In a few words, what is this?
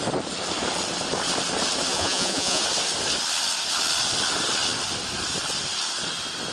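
airplane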